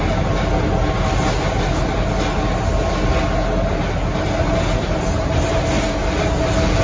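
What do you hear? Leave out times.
Cabin noise of a Scania K230UB single-decker bus under way: the five-cylinder diesel and road noise make a steady low rumble, with a steady whine held over it.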